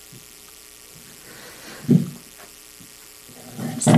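Low steady electrical hum on the meeting-room sound system, broken about halfway through by a single dull thump and by another starting right at the end: bumps on the table microphone as people step up to it.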